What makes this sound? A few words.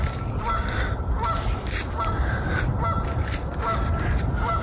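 goose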